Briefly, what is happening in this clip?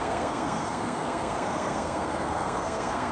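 Outdoor ambience of a steady low rush.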